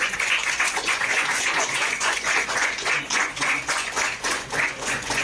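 A small group of people applauding, with dense, rapid hand claps.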